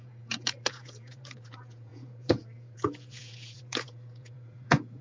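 Panini Prizm chromium football cards being handled: scattered light clicks and snaps, about seven in all and irregularly spaced, as cards are flipped through a stack and set down. A steady low hum runs beneath.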